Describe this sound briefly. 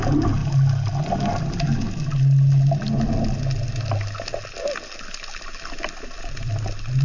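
Underwater sound of a freedive heard through the camera housing.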